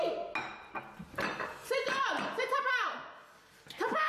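Ceramic plates knocking and scraping against a marble countertop as the plates are cleaned off by hand in a hurry, with a few sharp clacks in the first two seconds.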